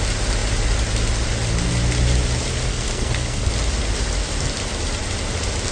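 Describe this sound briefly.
Steady hiss of rain and traffic on a wet road, with a low rumble underneath.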